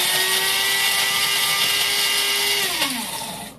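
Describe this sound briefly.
Small electric grinder running, grinding freeze-dried diced tomatoes into powder.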